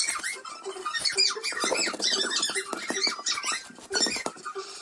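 A drawing tool squeaking as it is rubbed across a black board wall: many short, high squeaks that slide up and down in pitch, in quick irregular strokes.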